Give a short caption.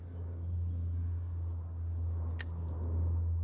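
A steady low rumble, with a few faint short clicks over it.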